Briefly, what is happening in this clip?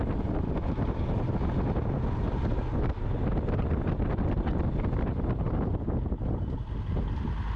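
Royal Enfield Himalayan's single-cylinder engine running under throttle while riding, with heavy wind buffeting on the microphone.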